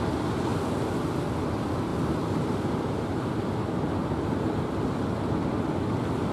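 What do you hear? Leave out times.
Waves breaking and surf washing steadily.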